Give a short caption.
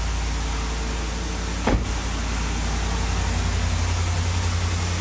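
2019 Ram 1500 Rebel's 5.7-litre Hemi V8 idling steadily just after an oil change.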